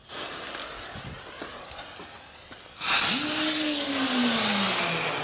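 Firework ground spinner: its fuse sputters and hisses for about three seconds, then the spinner ignites with a loud rushing hiss and a whirring tone that falls in pitch as it spins down, fading near the end.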